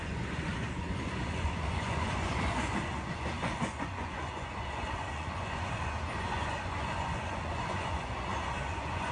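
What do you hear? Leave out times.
Freight train's open hopper wagons rolling past close by: a steady loud rumble of steel wheels, clattering over the rail joints.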